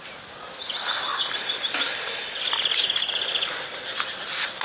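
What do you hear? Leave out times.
A dog digging in loose garden soil with its front paws and muzzle, a run of scratching and rustling scrapes in the dirt.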